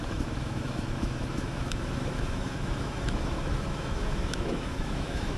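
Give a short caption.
Dirt bike engine running as the bike is ridden, with a few brief knocks along the way.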